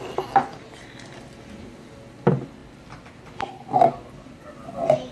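Hard plastic cups knocked together and set down on a tabletop by a baby's hands: several separate sharp knocks, the loudest under half a second in.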